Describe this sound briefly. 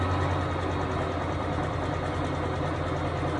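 Singer Fashion Mate electric sewing machine running steadily as it sews a zigzag stitch through a scrap of cotton pillowcase with a heavy denim needle.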